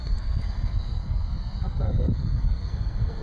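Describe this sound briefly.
Small electric quadrotor's motors and propellers whining overhead as it hovers under autonomous altitude hold, the pitch wavering as the motor speeds shift. Wind gusts buffet the microphone throughout.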